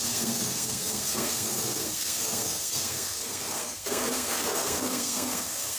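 Water from a garden hose spraying onto a car's body, a steady hiss of splashing water, with a short break about four seconds in.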